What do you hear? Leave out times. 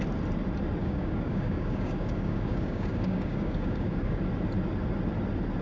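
Steady rush of a car's air-conditioning blower inside the cabin of a parked SUV, with the vehicle's idling engine humming underneath.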